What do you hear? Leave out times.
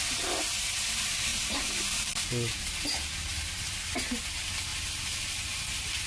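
Chicken curry frying in a metal kadai, stirred with a metal spoon: a steady sizzling hiss with a few sharp clinks of spoon on pan.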